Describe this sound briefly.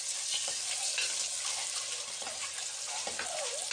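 Slit boiled eggs frying in hot oil with turmeric in a pressure cooker: a steady sizzle.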